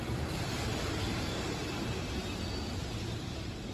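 EF210 electric freight locomotive hauling a six-car Tokyu 5080 series train past a station platform, a steady rumble of wheels on rails with a brief faint high tone about two-thirds of the way through.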